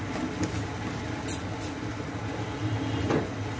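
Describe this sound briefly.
Onion and tomato masala simmering in oil in a frying pan: a steady bubbling hiss with a few small pops.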